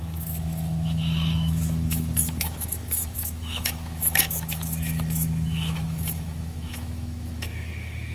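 Axial SCX24 Jeep Wrangler RC crawler crawling over dirt and rock, its small electric motor and gearing whirring steadily. In the middle there is a run of sharp clicks and scrapes from the tires and chassis against rock and grit.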